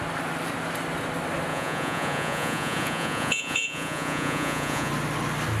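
Steel kebab skewers clinking against the grill, two sharp metallic clinks close together about three and a half seconds in, and a low knock at the very start, over a loud, steady background noise.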